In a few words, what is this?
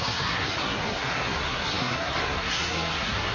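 outdoor ambience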